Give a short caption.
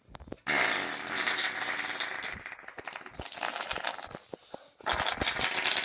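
A child making loud rasping, growling noises with the mouth, in three long stretches with short breaks between them.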